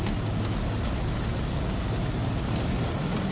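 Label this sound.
truck engine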